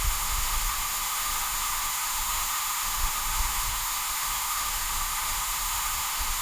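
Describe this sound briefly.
SE&CR No 65 steam locomotive pulling its train away into the distance: a steady hiss over a heavy, uneven low rumble, with no distinct beats.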